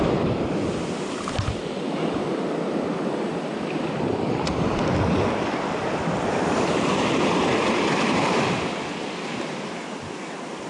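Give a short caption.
Small waves breaking and washing up a sandy shore.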